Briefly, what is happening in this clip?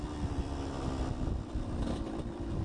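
Freshly rebuilt Yamaha YZ125 two-stroke dirt bike engine revving up through the gears, the pitch climbing in repeated sweeps.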